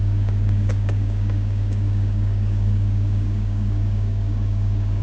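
A steady low hum, with a few faint clicks about half a second in and one near the end.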